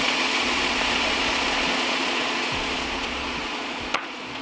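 Diced carrots, mushrooms, onion and garlic sizzling in a hot cast-iron skillet just after a splash of water went in, water-sauteing with no oil. A steady hiss that slowly fades in the second half, with a single sharp click about four seconds in.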